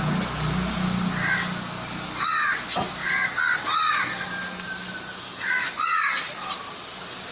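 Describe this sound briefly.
Crows cawing again and again, in short runs of two to four calls.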